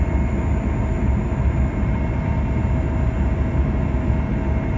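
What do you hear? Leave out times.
Steady aircraft cabin noise: engine drone and rushing air heard from inside a flying aircraft, with a few faint constant whining tones over a deep rumble.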